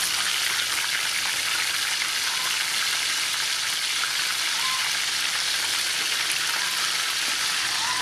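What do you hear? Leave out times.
Fish frying in hot soybean oil in an aluminium wok.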